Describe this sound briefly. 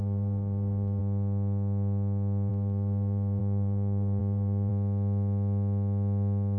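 Steady electrical hum, a low buzz with many even overtones, on the track of a film that has no recorded sound.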